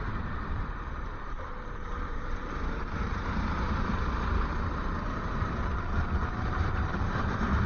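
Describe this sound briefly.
Go-kart engine heard from a camera mounted on the kart, its pitch rising and falling with the throttle through the laps' corners and straights. A heavy, steady low rumble of wind on the microphone lies under it throughout.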